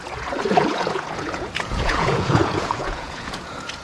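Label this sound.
kayak paddle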